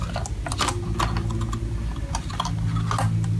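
Light, scattered clicks and taps of fingers handling and pressing a cardstock paper model with clear tape, over a low steady hum.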